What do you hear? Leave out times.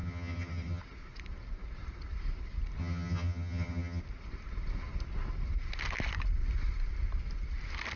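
Small sailing dinghy under way: wind buffeting the microphone with a steady low rumble, and water rushing along the hull.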